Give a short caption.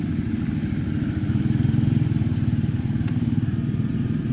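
A steady low mechanical hum like a small engine running.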